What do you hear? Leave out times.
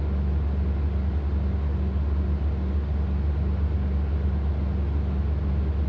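Cummins ISL9 inline-six diesel engine of a New Flyer XDE40 hybrid bus idling steadily while the bus stands still, heard from inside the passenger cabin as a deep steady hum.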